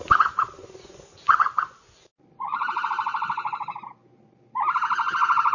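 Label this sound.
bird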